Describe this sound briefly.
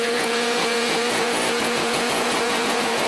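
Sport motorcycle engine revving up and down during stunt riding.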